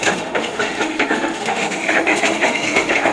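A 2 HP single-phase electric half-bag tilting-drum concrete mixer running, its drum turning with wet concrete mix churning inside: a steady hum under a quick, irregular clatter.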